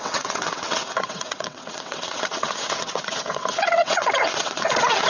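Thin clear plastic bag crinkling and rustling as folded cloth trousers are slid into it by hand, with some high, wavering squeaks in the last second and a half.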